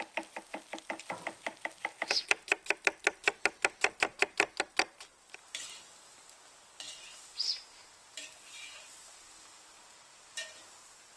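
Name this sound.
cauldron cooking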